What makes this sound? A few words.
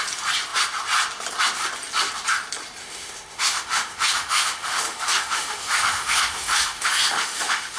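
rasping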